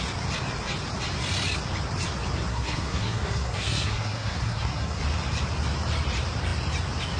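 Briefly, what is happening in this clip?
Monk parakeets calling in short, harsh squawks.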